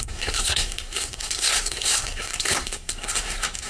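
Foil wrapper of a Panini football card pack being torn open by hand: a run of short rips and crinkles, loudest in the middle.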